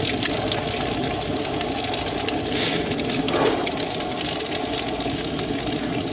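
Salmon patties sizzling in hot grease in a cast-iron skillet, a steady crackling sizzle.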